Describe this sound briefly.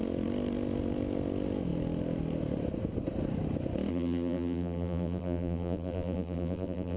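Dirt bike engine running under way on a rough dirt trail, its pitch rising and falling with the throttle, heard from a camera riding on the bike, with clattering from the bumpy ride.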